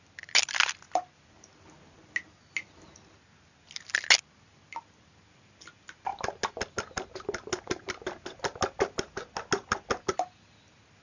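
Eggs cracked into a glass bowl, two short crackling bursts a few seconds apart, then the eggs beaten with a silicone spatula, a quick steady run of strokes against the glass at about six a second that stops near the end.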